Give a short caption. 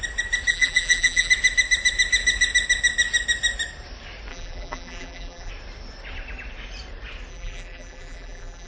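Rainforest wildlife.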